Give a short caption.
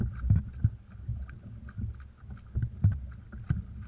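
Water slapping and knocking against a plastic kayak hull, with irregular thumps and low wind rumble on the camera microphone. A fainter, steadier whir comes from a conventional reel being cranked against a hooked blackfin tuna.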